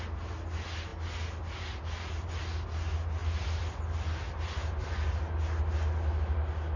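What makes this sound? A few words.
rubbing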